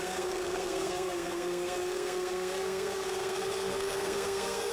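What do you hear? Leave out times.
ZMR250 racing quadcopter's Cobra 2208 2000 kV brushless motors spinning HQ 5045 props, heard from the onboard camera.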